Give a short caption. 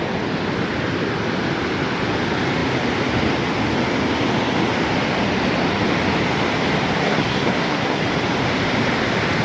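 Large waterfall's rushing whitewater: a loud, steady roar of falling and churning water.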